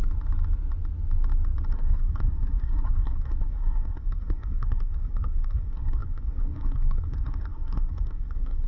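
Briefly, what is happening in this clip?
Suzuki Jimny driving over a rough dirt road.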